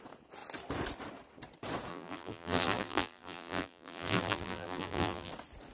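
Footsteps crunching through snow while dry brush twigs scrape and snap against clothing, in an uneven run of crunches and rustles that stops abruptly just before the end.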